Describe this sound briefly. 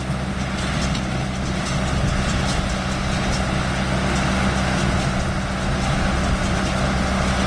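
John Deere 6300 tractor's four-cylinder diesel running steadily under load while pulling a John Deere 328 small square baler, with the baler's pickup and plunger adding a busy mechanical clatter.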